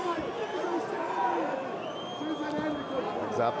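Arena crowd noise with men shouting over one another, cornermen and spectators calling out during ground-and-pound in an MMA cage.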